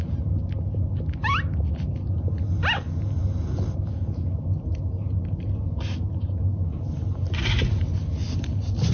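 Newborn French bulldog puppies squeaking: two short rising cries, about a second in and again a second and a half later, over a steady low hum. Louder shuffling noises come near the end.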